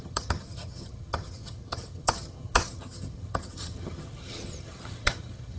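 Chalk writing on a blackboard: a series of sharp, irregular taps and short scrapes as an equation is chalked up, with a softer, longer scratch about four seconds in.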